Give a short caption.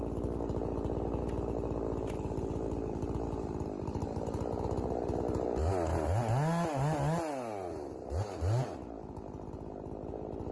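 Gas-powered two-stroke chainsaw running steadily while bucking a log into firewood blocks.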